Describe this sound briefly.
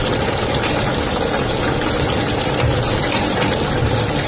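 Chicken thighs simmering in a soy-and-lemon marinade sauce in a frying pan, a steady, quiet bubbling as the watery sauce reduces.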